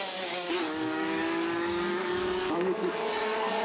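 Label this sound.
kart engine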